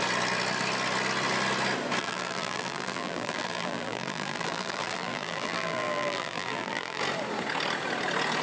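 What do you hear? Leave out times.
Engine of an early vintage chain-drive car running at low speed as it pulls up a muddy slope, its pitch rising and falling as the revs vary.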